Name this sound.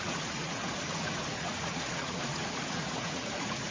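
stream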